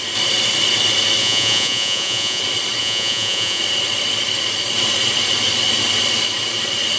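Takagi condensing tankless water heater firing while hot water runs through it and its brass valves: a steady hiss with a high steady tone, stepping up in level about half a second in.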